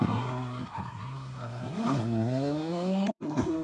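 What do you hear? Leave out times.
Rally cars passing one after another, engines revving up and falling back through gear changes, with tyre squeal in the corners.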